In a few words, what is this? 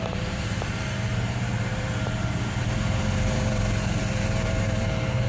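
fire engine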